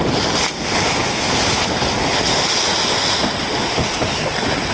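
Wind buffeting the microphone over the rush of choppy water along a small racing sailboat's hull. It is a loud, steady noise that dips briefly a little under a second in.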